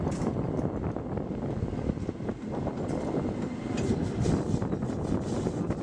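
Vy Rc6 electric locomotive running light past on the next track, its wheels clattering over the rail joints and points. A run of sharp clicks comes as it goes by, about three to six seconds in.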